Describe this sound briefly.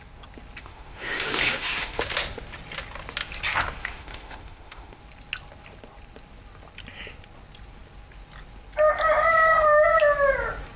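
Wet biting and slurping of soft, ripe mango flesh in a few short bursts.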